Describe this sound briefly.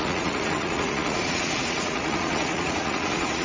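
Engine of a concrete lift mixer machine running steadily, its hum even in pitch and level throughout.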